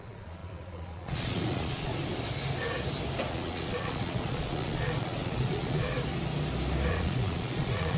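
Gravity-feed air spray gun spraying paint: a steady hiss of compressed air that starts abruptly about a second in, with a low rumble underneath.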